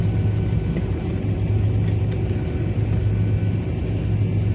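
Vacuum pump running with a steady low hum while it evacuates a refrigeration system in deep vacuum, near 290 microns.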